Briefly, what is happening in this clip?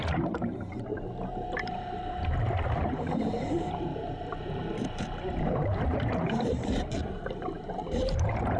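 Diver breathing in a surface-supplied Kirby Morgan helmet.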